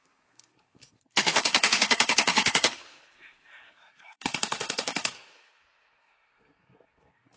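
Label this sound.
machine gun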